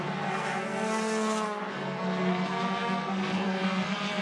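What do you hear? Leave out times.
Several four-cylinder Lightning 4 class race cars running in a pack around a short oval. Their engines rev up and down in pitch again and again through the corners and straights.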